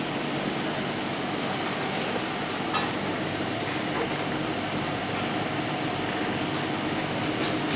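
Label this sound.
background drone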